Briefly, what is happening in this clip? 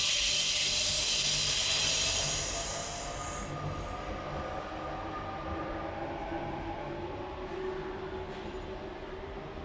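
Paris Métro line 6 train on the Bir-Hakeim viaduct: a faint steady whine builds slowly.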